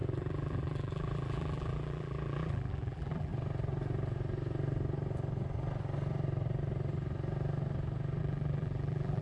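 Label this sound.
engine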